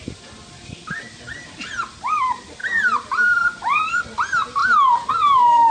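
Puppy whining and yelping in a quick series of high, arching cries, starting about half a second in and growing louder toward the end, the last cry longer and falling in pitch.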